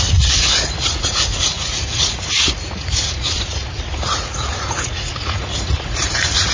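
A monkey biting and tearing into a ripe fruit, with bursts of wet tearing and crunching and one sharp click about two and a half seconds in.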